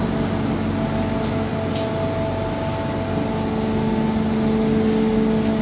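Steady machinery hum in a ship's engine control room: a low rumble with several unchanging tones from the running engine-room plant and ventilation.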